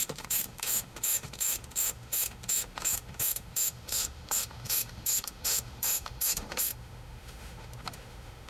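Hand ratchet with a 7mm socket clicking steadily on its back-swings as it unscrews a console hold-down nut, about three clicks a second. The clicking stops about seven seconds in, leaving a few faint clicks.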